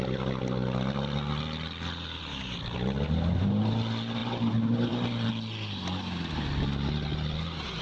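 UAZ off-roader's engine pulling through a flooded creek, with water splashing around the wheels. The revs climb about two and a half seconds in and ease off again about five and a half seconds in.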